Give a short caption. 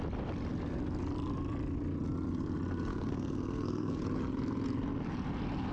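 Motorcycle engine running under way with wind noise over the microphone, its pitch shifting as the rider changes speed.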